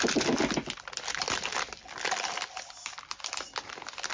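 Clear plastic packaging of a diamond painting kit's rolled drill bags crinkling as it is handled and turned over, with dense crackles that ease off briefly about three seconds in.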